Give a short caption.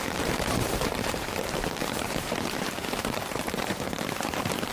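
Heavy rain falling steadily.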